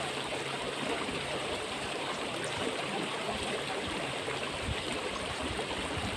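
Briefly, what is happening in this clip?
Steady rush of flowing river water.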